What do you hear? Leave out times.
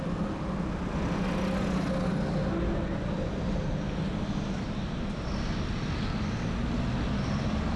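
Street traffic and road noise on a wet road heard from a moving bicycle, a steady low rumble throughout.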